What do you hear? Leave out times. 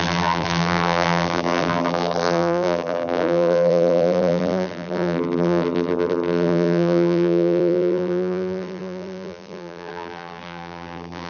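A MINI Cooper S John Cooper Works four-cylinder engine revved hard on a hillclimb, its note climbing and dropping again and again through gear changes and lift-offs, in three loud passes. Tyres squeal through the bends.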